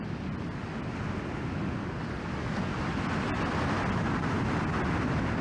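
Ocean surf breaking and washing ashore with wind rumbling on the microphone; the surf noise swells and grows louder about halfway through.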